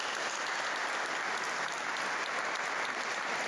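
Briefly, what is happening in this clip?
Audience applauding.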